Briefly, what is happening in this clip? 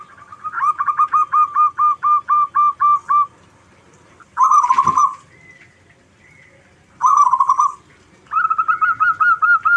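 Zebra doves (perkutut) singing in turn.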